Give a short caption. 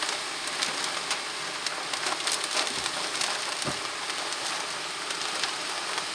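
Rain striking a window pane.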